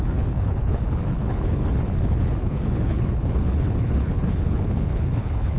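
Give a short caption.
Steady road and wind noise from a car driving at highway speed: a loud, even low rumble with wind rushing over the microphone.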